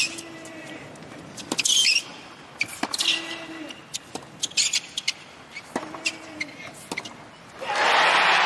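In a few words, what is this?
tennis ball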